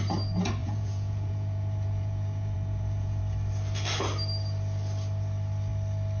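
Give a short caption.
Steady electrical hum with a constant mid-pitched tone, like bench equipment running.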